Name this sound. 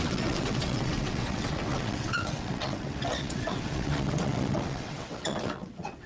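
car engine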